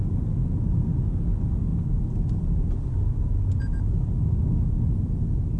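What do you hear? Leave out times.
Cabin noise of a Toyota Camry 2.5 hybrid saloon under way: a steady low rumble of road, tyres and drivetrain.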